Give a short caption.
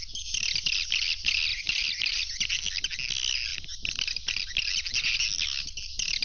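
Swiftlet caller sound: a dense, unbroken chorus of high, rapid swiftlet chirps and twitters. It is played to lure swiftlets into a swiftlet house.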